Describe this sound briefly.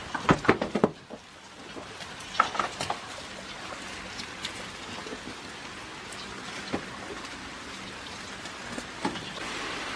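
Steady rain, with scattered crunches and knocks from goats chewing watermelon close by.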